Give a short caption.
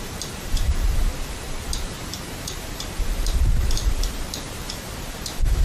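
Computer mouse clicking.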